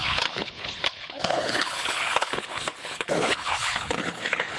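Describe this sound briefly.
Skateboarding: wheels rolling on pavement with several sharp clacks of the board popping and landing, in a run of short takes.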